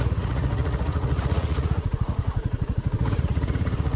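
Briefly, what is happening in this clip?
Royal Enfield Classic 350's single-cylinder engine running steadily as the motorcycle is ridden over a stony track, with scattered clicks and knocks from the rocks and the bike.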